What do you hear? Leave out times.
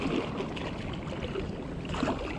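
Small surf waves washing in and foaming around the feet in ankle-deep water, with splashing and wind on the microphone.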